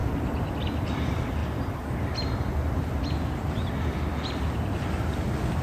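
Outdoor ambience: a bird chirping repeatedly in short high notes, roughly once a second, over a steady low rumble.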